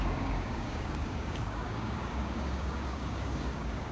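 Steady road traffic noise from a rain-wet city street, an even wash of sound over a low rumble.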